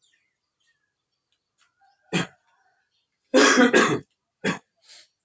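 A person coughing and clearing their throat in short separate bursts. The loudest is a double cough about two-thirds of the way in, with gaps of near silence between the coughs.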